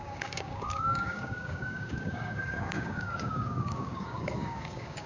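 A siren wailing: one tone rising quickly about a second in, then falling slowly over several seconds, over a low rumble and a few sharp clicks, one louder click near the end.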